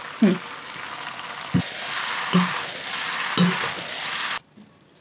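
Pasta sizzling in hot oil in a metal kadhai as sauce is poured in and stirred with a spatula, which knocks sharply against the pan four times. The sizzling gets louder about halfway and cuts off abruptly near the end.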